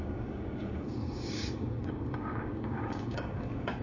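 A steady low room hum, with a short hiss about a second in. Near the end come light ticks as sugar starts pouring from a paper sachet into a cup of coffee.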